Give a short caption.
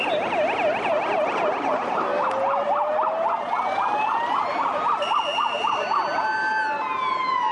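Police escort sirens of a passing motorcade, several sounding at once.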